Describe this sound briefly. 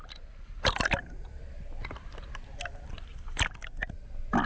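Water rushing and gurgling around an underwater camera housing as it moves up through the sea, with a constant low rumble and irregular knocks and clicks against the housing.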